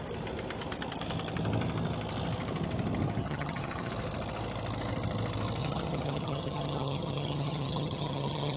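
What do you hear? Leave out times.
Small wooden boat's engine running steadily.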